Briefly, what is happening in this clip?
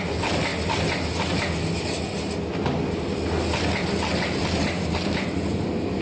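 Automatic programmable copy stitching and folding machine running, its wire-stitching head clattering rapidly as notebooks pass under it, over a steady machine hum.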